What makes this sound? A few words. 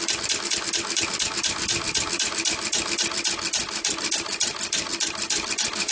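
engine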